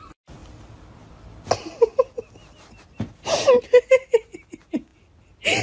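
A person giggling and laughing in short bursts, ending in one longer laugh that falls in pitch.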